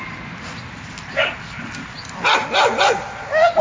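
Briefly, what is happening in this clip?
A dog giving short barks and yips while it bites and tugs on a training sleeve.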